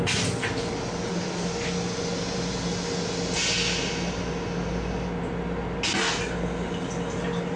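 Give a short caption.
Steady hum inside an M7 commuter railcar restroom.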